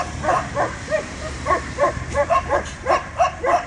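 German Shepherd barking rapidly and insistently, about three to four barks a second, while held back on the leash and facing a helper with a bite sleeve in protection training.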